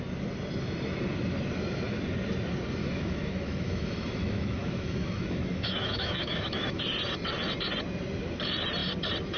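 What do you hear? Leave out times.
Double-stack intermodal freight train rolling past at close range.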